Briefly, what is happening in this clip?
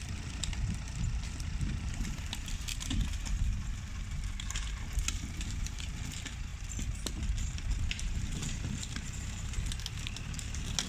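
LKT forestry skidder's diesel engine running under load, a heavy low rumble with frequent crackles and snaps from the logs and brush it is dragging.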